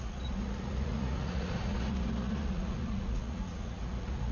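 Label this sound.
truck engine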